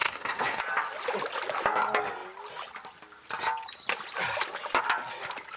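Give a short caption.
Splashing stream water as dragon fruit are rinsed by hand, with sharp knocks and clicks from a machete cutting at the cactus and things set down in a large metal basin.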